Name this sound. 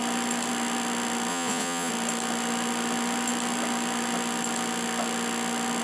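mains hum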